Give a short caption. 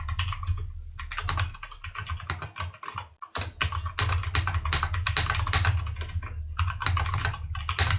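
Computer keyboard typed on in quick bursts with short pauses, heard through a Razer Seiren Mini mic on a boom arm, with a low rumble under each burst. The typing is a test of whether the mic's built-in shock mount keeps keyboard vibration out.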